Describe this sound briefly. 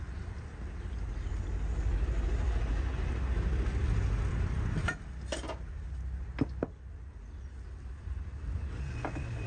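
Cooking in an iron wok.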